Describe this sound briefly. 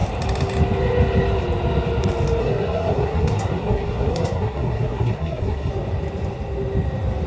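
E235-1000 series electric train heard from the driver's cab, running on the rails and slowing into a station.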